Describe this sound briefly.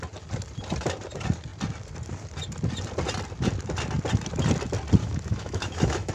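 Motorcycle riding along a bumpy dirt footpath, heard as dense, irregular crackling and knocking rumble with no clear engine note.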